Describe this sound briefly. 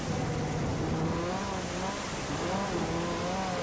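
Gaerte 166 ci inline racing engine of a dirt-track midget race car at full racing speed, heard from the cockpit.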